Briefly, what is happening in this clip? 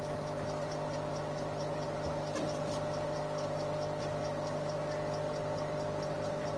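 A steady low mechanical hum made of several held tones.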